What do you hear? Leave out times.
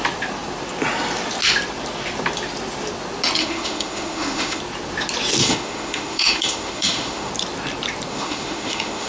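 Metal spoon and fork clinking and scraping on a ceramic plate in scattered sharp clicks.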